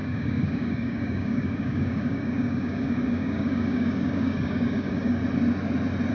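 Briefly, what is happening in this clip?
Farm tractor pulling a boom sprayer, its engine running steadily.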